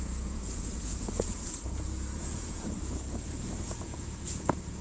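Off-road 4x4's engine running with a steady low rumble that fades slightly, with a couple of faint knocks.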